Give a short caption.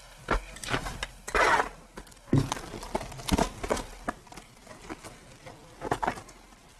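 Sparse light taps and knocks.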